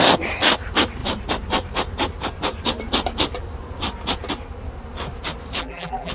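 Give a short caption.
Honeybees buzzing around an open hive.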